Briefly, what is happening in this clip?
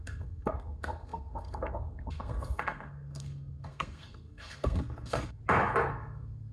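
Fork scraping and tapping against a plastic takeout container and a ceramic bowl as food is moved between them.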